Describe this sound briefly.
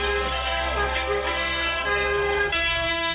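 Truck air horns sounding a run of changing notes.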